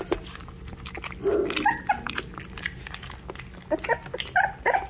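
A litter of young puppies eating soaked kibble from a stainless steel feeding dish: chewing, with many small clicks of teeth and food on the metal. From about four seconds in, one or more puppies let out a run of short high-pitched whimpers.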